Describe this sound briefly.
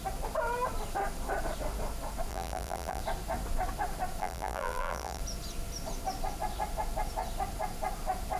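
Domestic hen cackling: several runs of quick clucks, some capped by a louder rising squawk.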